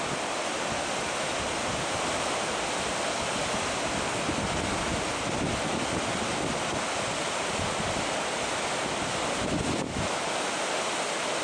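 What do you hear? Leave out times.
Steady rushing of a fast stream flowing over rocks beneath the footbridge.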